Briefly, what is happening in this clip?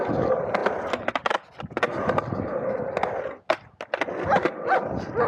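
Skateboard wheels rolling on concrete bowl walls, with many sharp clicks and clacks of the board.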